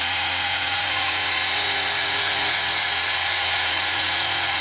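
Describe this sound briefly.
Jet boat's capstan winch running steadily under load, hauling a large moose carcass up on its line: a continuous motor whine over a low hum.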